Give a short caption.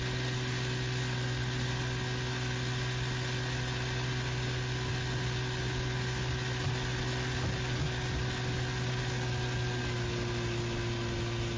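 Boat's outboard motor running steadily under way.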